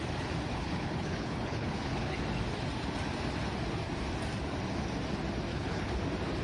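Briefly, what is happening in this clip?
A passing train giving a steady rumbling noise.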